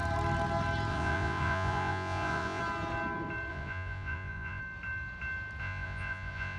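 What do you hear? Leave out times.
Canadian National diesel locomotive's air horn sounding as the train approaches.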